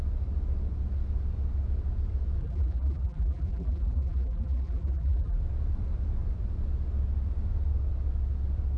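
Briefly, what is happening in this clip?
Steady low rumble inside an intercity coach cruising along a highway in heavy rain: engine and road drone with wet-tyre and rain noise.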